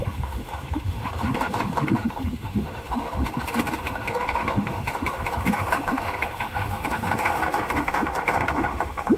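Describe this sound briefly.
Homemade plastic-bottle wind spinner, a rat and bird scarer, turning in the wind and clattering on its metal rod in a fast, uneven run of clicks.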